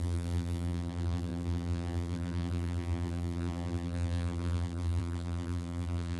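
Takeuchi TB216 mini excavator's diesel engine running steadily with a constant hum, and a short click near the end.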